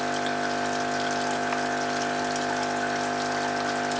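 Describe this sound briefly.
Aquarium pump running with a steady hum, with water trickling.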